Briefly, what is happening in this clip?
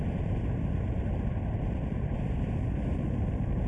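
A car driving: a steady low rumble of road, engine and wind noise.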